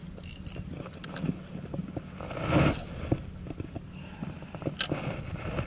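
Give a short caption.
Rustling and scraping of a shirt sleeve and hands against a GoPro's microphone, with scattered sharp clicks.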